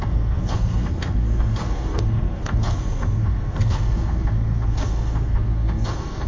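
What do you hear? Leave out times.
Steady low rumble of a car's road and engine noise heard from inside the cabin at motorway speed, with irregular short clicks or knocks over it.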